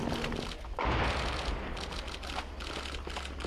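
Gunfire in a street battle: scattered shots crackling, with one loud report about half a second in that echoes off the buildings.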